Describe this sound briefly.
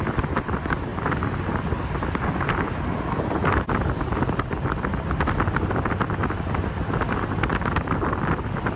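V8 TVR sports car driving with its roof off: wind buffets the microphone over the steady running of the V8 engine and road noise.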